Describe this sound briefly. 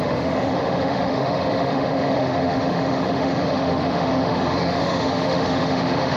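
Kubota DC105X combine harvester running steadily, its diesel engine and threshing machinery giving a continuous drone while it cuts standing rice, slowly growing louder as it comes closer.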